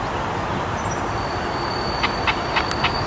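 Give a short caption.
Diesel switcher locomotive rolling slowly with a steady low engine rumble.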